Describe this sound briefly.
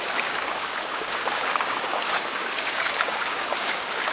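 Shallow Atlantic surf washing over sand and around bare feet wading in it: a steady rush of water with frequent small splashes and crackles of foam.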